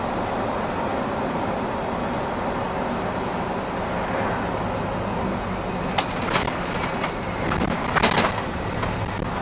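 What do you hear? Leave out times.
Solaris Urbino 8.9LE city bus driving and slowing to a stop, a steady hum of engine and road noise that grows quieter.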